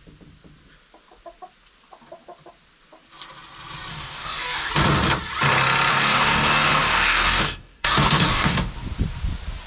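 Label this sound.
chicken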